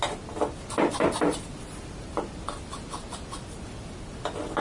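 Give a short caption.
A knife drawing through raw rolled baklava pastry in a metal baking tray: faint scratching strokes.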